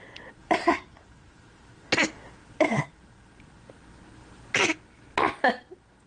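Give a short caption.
An infant giving a series of short, put-on coughs, about eight spread out with pauses between, as a playful game rather than illness.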